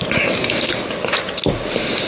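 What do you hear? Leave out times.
Close-miked chewing of soft donut: many small wet smacks and clicks of the mouth.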